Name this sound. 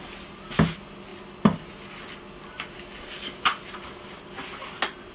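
oven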